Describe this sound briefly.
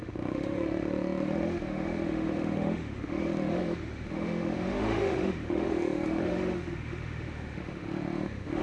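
Dirt bike engine running under constant throttle changes, its pitch rising and falling again and again with short drops as the throttle is let off.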